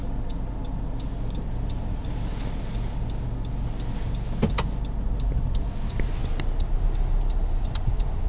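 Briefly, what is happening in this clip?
Low engine and road rumble inside a Honda Civic moving slowly.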